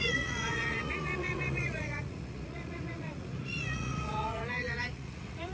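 Long-haired calico Persian cat meowing several times: a long drawn-out meow falling in pitch, then shorter ones, over a steady low traffic hum.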